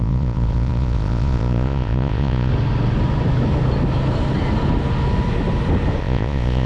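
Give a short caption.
Motorcycle engine running steadily while riding, with wind and road noise rushing over the microphone.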